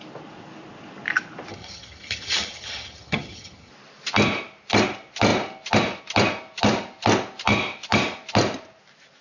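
Hammer blows on a seal driver, tapping the grease seal into a disc brake rotor hub: a single knock about three seconds in, then about ten even strikes, roughly two a second, which stop about a second and a half before the end.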